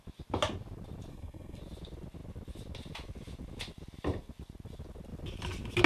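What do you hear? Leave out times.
Gravel and sand being shaken through a gold-classifier screen over a bucket.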